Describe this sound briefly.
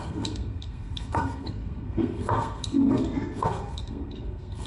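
Cleaver chopping mushrooms on a wooden cutting board.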